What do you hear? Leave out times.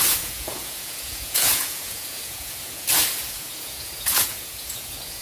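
A hand tool slashing through grass and weeds.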